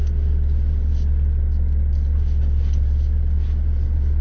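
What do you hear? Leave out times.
Scania S500 truck's diesel engine running with a steady low drone, heard inside the cab while the truck is being pulled free.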